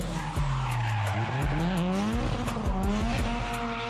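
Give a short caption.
Toyota Starlet KP60 with a 20-valve turbo engine drifting: the engine revs dip and climb several times while the tyres squeal.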